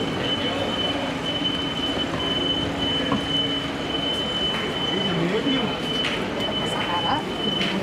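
Street ambience with indistinct voices of passersby and people at café tables over a steady wash of town noise. A thin steady high-pitched tone sits above it, and a few light clicks come near the end.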